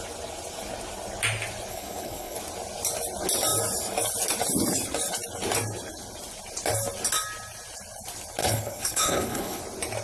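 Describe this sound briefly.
Steel spoon clinking and scraping against a steel pot while sugar syrup is stirred.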